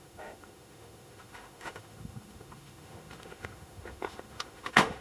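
Stunt scooter clattering on paving slabs as a trick is tried: scattered clicks and knocks that grow busier toward the end, with one loud sharp clack about four and a half seconds in.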